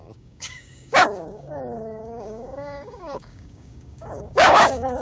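A small Jack Russell–Chihuahua mix dog barking: two sharp, loud barks, one about half a second in and one near the end, with long, wavering whining cries between and after them. These are happy greeting barks, not aggressive ones.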